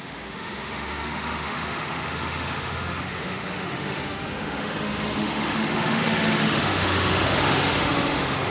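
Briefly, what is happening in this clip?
Volvo side-loader recycling truck driving toward the listener and passing close by.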